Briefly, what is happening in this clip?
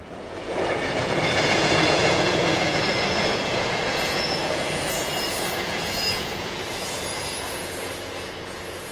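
NCTD Coaster commuter train crossing a steel girder bridge: its rumble grows.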